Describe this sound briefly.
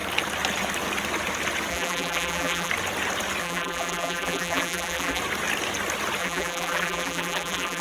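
Shallow creek trickling and babbling steadily over stones.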